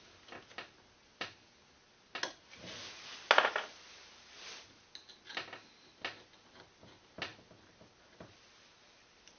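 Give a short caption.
Metal clinks and knocks from handling a pneumatic pop rivet gun while its interchangeable nosepiece and guide are fitted. The knocks are irregular.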